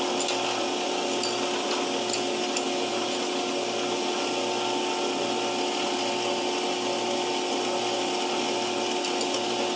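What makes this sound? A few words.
metal lathe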